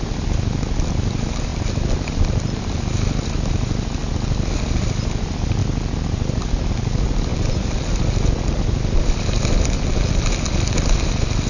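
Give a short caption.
Wind on the microphone with a steady high hiss and fine crackling ticks of blown snow grains striking a camera set in the snow, over a low rumble.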